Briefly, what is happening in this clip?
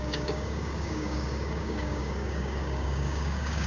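Caterpillar hydraulic excavator's diesel engine running steadily under digging load, with a tone that rises and fades as the hydraulics work.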